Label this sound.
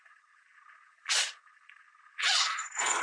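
tent zipper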